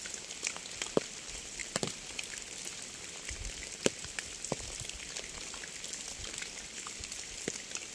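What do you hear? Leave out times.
Rain falling steadily, with separate drops ticking over a hiss of water.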